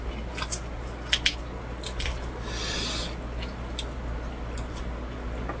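Table eating sounds: scattered sharp clicks of chopsticks and chewing, with a short hissing noise a little past two and a half seconds in, over a low steady hum.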